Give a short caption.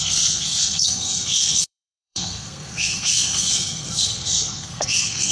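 Baby macaque squealing and crying over and over in short, high-pitched squeaks.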